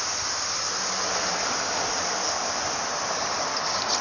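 Steady outdoor hiss, then about four seconds in a few short sharp splashes as a hooked carp thrashes at the water's surface.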